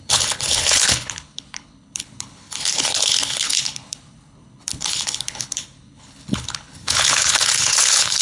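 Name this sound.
candy wrapper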